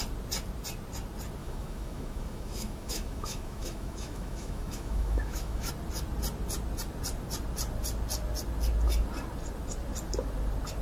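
Double-edge safety razor scraping through lathered stubble in short strokes, a faint crisp rasp a few times a second, during the first pass of a wet shave.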